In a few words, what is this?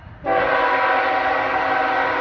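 train horn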